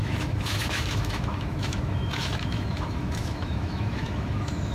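Sheets of newspaper rustling and crinkling in short bursts as they are handled and pressed into place, over a steady low background rumble.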